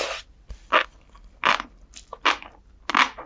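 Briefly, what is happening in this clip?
Close-miked chewing of flying fish roe and sea grapes.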